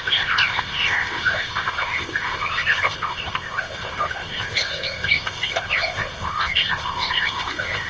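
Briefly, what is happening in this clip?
A flock of chickens clucking, with many short calls overlapping throughout.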